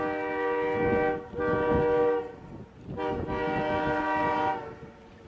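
Multi-chime air horn of a snowplow train's locomotive sounding three blasts, the first two close together, then a short pause before the third, over a low rumble of the train.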